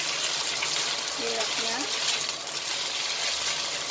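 Cilok sizzling in hot oil in a wok as a spatula stirs them, the frying steady, with a few brief scrapes of the spatula on the pan around the middle.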